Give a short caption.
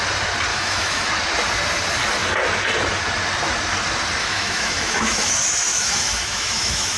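Crawler hydraulic excavator running steadily as it loads soil into a dump truck.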